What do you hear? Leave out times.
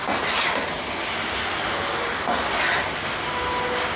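Metal spatula scraping and knocking against a metal wok as noodles and vegetables are stir-fried over high heat.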